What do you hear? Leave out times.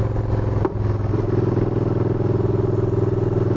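Yamaha Bolt XVS950's air-cooled V-twin running while riding along a city street, heard from the rider's seat. The engine note stays steady with a few brief dips.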